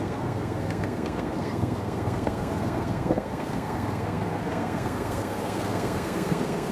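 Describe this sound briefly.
Miniature railway train running along its track with a steady low rumble.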